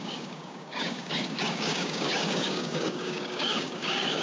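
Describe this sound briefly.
Traxxas Maxx RC monster truck running over dirt and leaves.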